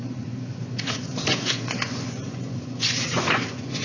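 A hardcover book being handled: a few light knocks and clicks about a second in, then a short papery rustle near the end as it is shifted and lowered, over a faint steady hum.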